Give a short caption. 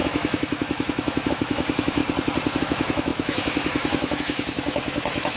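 Engine-driven sawmill circular saw running with a steady engine hum.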